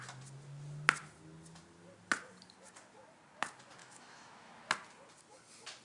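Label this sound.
finger snapping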